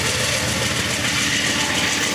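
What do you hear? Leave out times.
Amtrak passenger train hauled by a GE Genesis diesel locomotive approaching.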